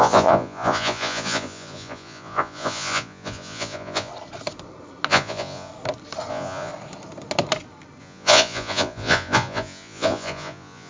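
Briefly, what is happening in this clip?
Paper being scored, folded and handled on a plastic scoring board: a stylus drawn along the board's grooves, the sheet rustling as it is folded, and a bone folder rubbing along the crease, with scattered clicks and taps throughout.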